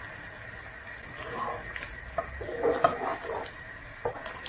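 Cornflour slurry poured into a pan of simmering vegetables in stock, then a wooden spatula stirring them, with light sizzling and a few soft knocks and scrapes against the pan.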